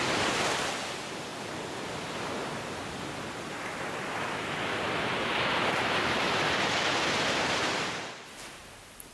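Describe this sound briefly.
Ocean surf: waves washing onto a shore.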